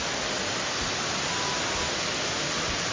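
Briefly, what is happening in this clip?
Tall indoor waterfall pouring down a wall: a steady, even rush of falling water.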